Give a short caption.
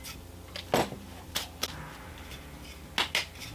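Cordless drill with a Forstner bit boring a hole in a wood block.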